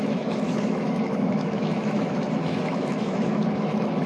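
Kawasaki Jetfoil passenger hydrofoil running on the water: a steady rush of water over a low machinery hum.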